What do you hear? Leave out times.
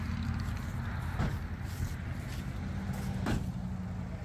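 An engine running steadily at a low pitch.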